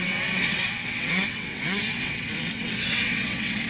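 Several small motocross dirt bikes racing through a turn, their engines revving over one another, pitch rising and falling as they accelerate. A short sharp knock near the end.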